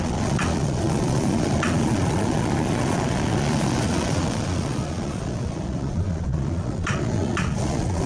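Steady rushing beach ambience, broken by five short, sharp, high clicks: two near the start, one about one and a half seconds in, and two close together near the end.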